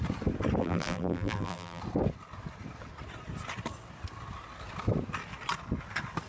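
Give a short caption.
Stunt scooter wheels rolling on a concrete skatepark ramp, with sharp clacks and knocks as the scooter strikes the concrete.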